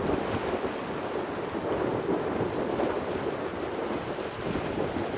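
Steady rushing of wind on the microphone, mixed with the wash of the sea.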